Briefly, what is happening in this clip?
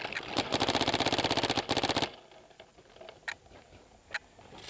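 Paintball game sounds picked up by a camera taped under a marker's hopper: loud rattling and rumbling handling noise as the player moves, with many sharp cracks of paintball markers firing.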